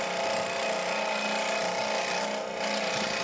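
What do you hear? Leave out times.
Scroll saw running and cutting through plywood: a steady motor hum under the rasp of the reciprocating blade.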